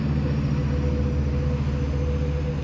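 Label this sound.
diesel locomotive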